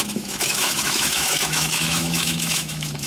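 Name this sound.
food wrapper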